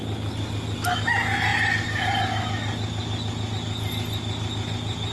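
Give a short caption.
Isuzu truck's diesel engine idling steadily.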